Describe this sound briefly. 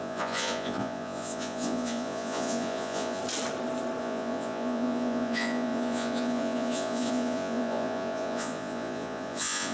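Scattered clicks and metal taps from a screwdriver working on the carburetor hose clamps and fittings.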